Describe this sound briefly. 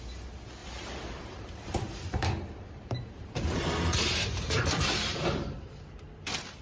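Vertical packing machine working through a manual bag-making cycle.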